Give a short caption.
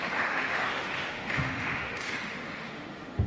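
Audience applauding in a large hall, the clapping slowly dying away.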